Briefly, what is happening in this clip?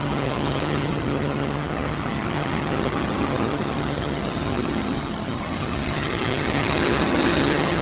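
Cars driving past with a steady rumble of engines and tyres.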